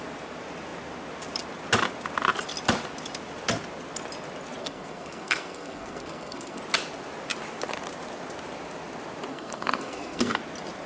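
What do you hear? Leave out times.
Ice climbing gear in use: ice axes and crampons striking the ice and metal hardware clinking. It is a string of sharp, irregular knocks and clinks, bunched more tightly in a couple of spots, over a steady background hiss.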